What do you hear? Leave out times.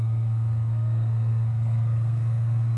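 Hot air rework station running, blowing onto an iPhone 5S board to reflow a replacement U2 chip.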